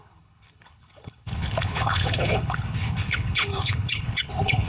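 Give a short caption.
Water splashing and dripping in a plastic basin as a baby monkey is washed by hand.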